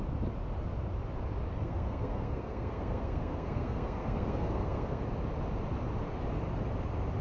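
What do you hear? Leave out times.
Wind buffeting the microphone, steady and loud, over the wash of surf breaking on a sandy beach.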